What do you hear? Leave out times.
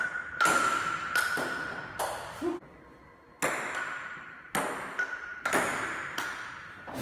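Table tennis rally: the celluloid ball clicks sharply off the paddles and the table, each click with a short ring, at an uneven pace with a couple of brief pauses.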